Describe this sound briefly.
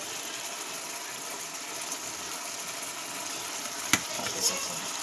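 A whole fish simmering in sauce in a frying pan, a steady soft sizzle.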